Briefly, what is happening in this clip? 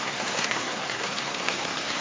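Steady rain falling, a continuous hiss with scattered sharp ticks of drops striking nearby.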